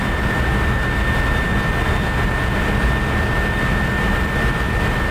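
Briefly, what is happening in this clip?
Constant loud machinery drone with a steady high-pitched whine held throughout; any small sounds of hand-assembling the turbocharger are buried under it.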